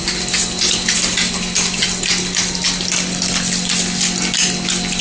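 A string of faint, irregular small clicks, several a second, over a steady low hum.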